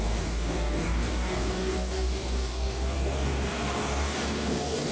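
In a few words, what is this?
diesel train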